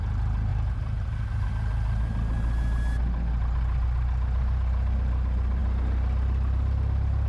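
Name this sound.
aircraft engine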